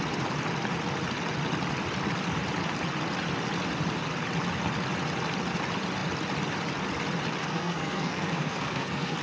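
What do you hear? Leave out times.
Small fountain jets splashing into a shallow pool, a steady even rush of water.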